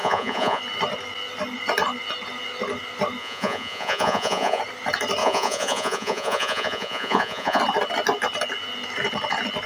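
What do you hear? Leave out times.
Electric hand mixer running, its beaters whipping chilled whipping cream in a glass bowl: a steady motor whine with irregular clicking and scraping from the beaters.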